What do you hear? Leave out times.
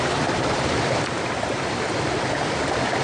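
Mountain stream rushing steadily over rocks.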